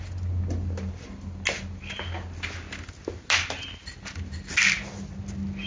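A ringneck dove pecking and shifting about in a tub of loose seed mix: scattered clicks and brief rustles of seed, the loudest about three and a half and five seconds in.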